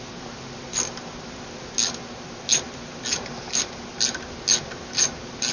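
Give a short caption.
Ratcheting bit screwdriver clicking as it backs a screw out of a sump pump's housing.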